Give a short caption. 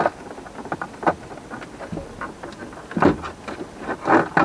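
Irregular clicks, taps and small knocks of hands and tools working on a car's dashboard and gauge cluster trim, in uneven bursts with brief pauses.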